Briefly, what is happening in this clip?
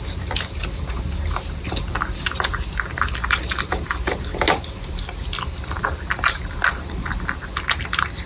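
Cat licking and eating a lickable paste treat from a bowl: a steady run of small wet clicks and smacks of tongue and mouth.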